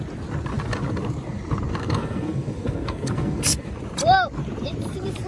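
A pedal boat under way on a lake: steady low rushing noise from water churned by the pedalled paddle wheel and wind on the microphone. A short vocal exclamation comes about four seconds in.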